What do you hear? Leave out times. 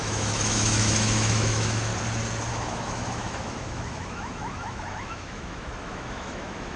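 Street traffic: engines running and tyres on asphalt.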